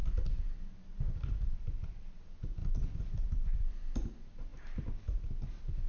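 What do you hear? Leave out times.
Typing on a computer keyboard: an irregular run of key clicks with short pauses, as a line of code is entered.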